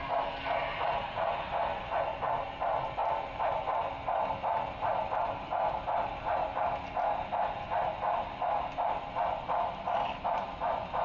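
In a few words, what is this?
model locomotive sound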